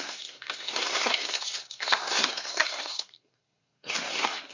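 Clear plastic kit packaging crinkling and rustling as it is handled, in irregular bursts. It drops out for about half a second near three seconds in, then resumes.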